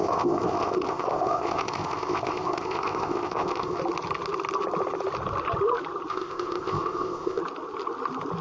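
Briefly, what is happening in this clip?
Underwater sound picked up by a snorkeler's camera: muffled water sloshing and gurgling, with many sharp crackling clicks.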